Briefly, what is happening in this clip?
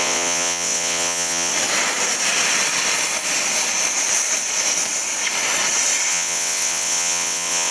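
Oxy-fuel cutting torch of a Pierce RUR 3500 CNC cutting machine hissing steadily as its oxygen jet cuts through 10 mm St3 steel plate.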